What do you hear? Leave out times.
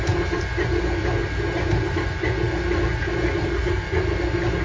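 Sunlu Terminator 3 3D printer running mid-print: a steady fan hum with the stepper motors' whirring wavering as the print head moves, and a few faint ticks.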